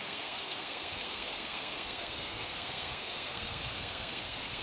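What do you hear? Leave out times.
Fast floodwater rushing across a submerged road, a steady, loud rush of water.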